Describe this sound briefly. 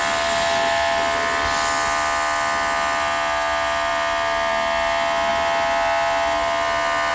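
Small cordless airbrush compressor's motor running with a steady, faint buzz, with a soft hiss of air from the airbrush now and then as paint is sprayed.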